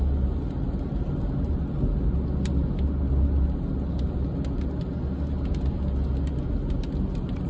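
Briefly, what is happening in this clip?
Steady low rumble inside a car driving on a rain-wet road, from tyres and engine, with a few brief swishes.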